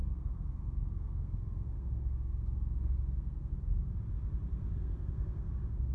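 Steady low rumble inside a car's cabin while the car sits stopped, its engine idling.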